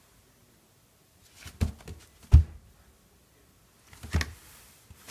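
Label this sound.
thump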